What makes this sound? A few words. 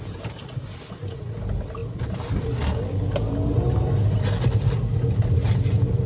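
car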